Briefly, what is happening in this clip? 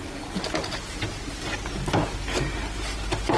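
Irregular knocks, clunks and scraping as a new engine mount is pushed and twisted by hand down past engine parts.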